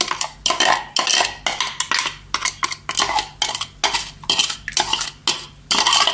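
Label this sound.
spoon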